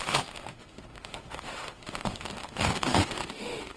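Gift-wrapping paper crinkling as a dog chews and tugs at it, in irregular bursts that are loudest just after the start and again about three seconds in.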